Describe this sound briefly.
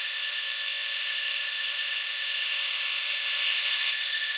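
Bandsaw cutting through a metal plate: a steady running sound with several held tones under a high hiss from the blade in the metal.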